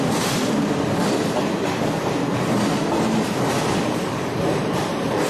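Express passenger train's coach wheels rumbling and clattering over rail joints and points as it runs into a station, heard from aboard the moving train.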